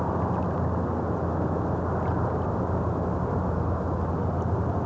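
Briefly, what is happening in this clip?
Lake water lapping gently on a pebble shore, with faint small ticks of water on stones, over a steady low rumble of road traffic.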